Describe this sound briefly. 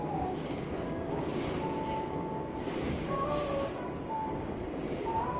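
Running noise heard inside an old resistor-control 2000-series subway car: a steady loud rumble of wheels and running gear on the track, with high-pitched wheel squeal coming and going as several whining tones.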